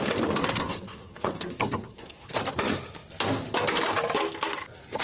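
Sledgehammer blows smashing old wooden furniture apart: repeated heavy hits with wood cracking and splintering.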